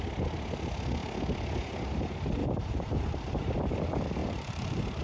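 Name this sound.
engine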